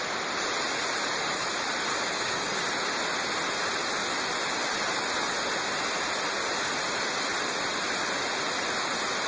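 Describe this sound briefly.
Steady rushing hiss of wind over a motorcycle-mounted camera while riding, even in level throughout; no engine note can be picked out.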